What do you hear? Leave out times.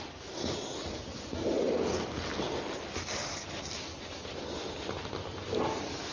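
Irregular rustling with scattered soft knocks and clicks as light-brown leather high-heeled boots are shifted and handled on a hard floor.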